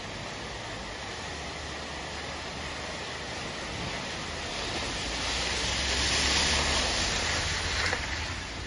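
Van wading through deep floodwater: a steady rush and splash of water pushed aside by the wheels, with the engine's low rumble underneath. The water noise swells as the van comes close, loudest about six and a half to seven and a half seconds in, then eases.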